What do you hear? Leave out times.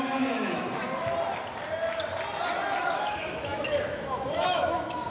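Basketball dribbling and bouncing on a gym's hardwood floor during live play, mixed with continual shouting and chatter from players and spectators.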